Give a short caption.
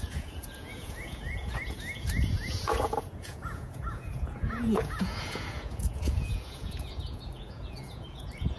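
Birds calling.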